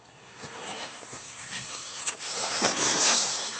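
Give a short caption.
Handling noise from a phone as it is taken off the dashboard: rubbing and scraping against the phone's microphone.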